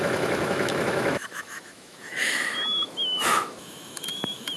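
Vehicle engine idling steadily until it cuts off abruptly about a second in. Then quiet outdoor air with a bird giving short, wavering high notes, two pairs of them, and one sharp click.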